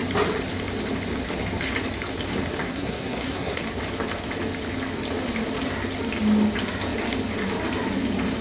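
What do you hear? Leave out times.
Marinated fish pieces deep-frying in hot oil in a karahi.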